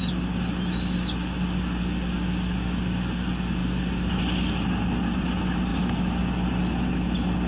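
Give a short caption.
Steady hiss with a low, constant hum from an outdoor nest-camera microphone.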